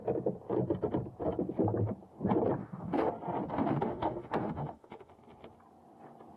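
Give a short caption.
Muffled underwater sloshing and knocking picked up by a camera mounted on a Waverunner Mark III radio-controlled bait boat as it moves over the quarry bottom.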